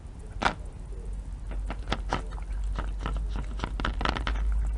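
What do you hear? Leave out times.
Red fox eating from a plastic tub right by the microphone: a run of short clicks and crunches as it chews and noses the container.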